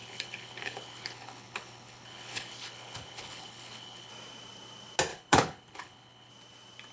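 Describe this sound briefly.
Handling sounds of small hand tools and screws on a plastic HO model railway switch machine: scattered sharp clicks and knocks, a few in quick pairs, as screws are taken out and refitted. A faint steady high tone runs behind them.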